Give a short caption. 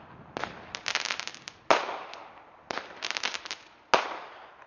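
Aerial fireworks going off: a string of sharp bangs, each trailing off in crackle.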